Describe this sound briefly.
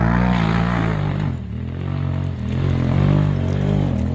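Off-road buggy engine revving hard under load as it climbs a steep loose-rock hill, its pitch rising and falling.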